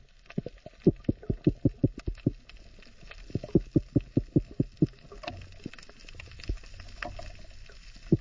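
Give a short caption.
Muffled underwater sound heard through a camera housing.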